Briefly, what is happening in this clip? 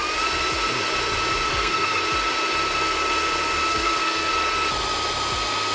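Chillout Systems Cypher micro cooling unit running.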